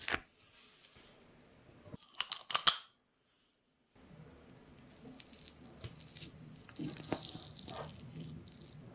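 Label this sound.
cookie dough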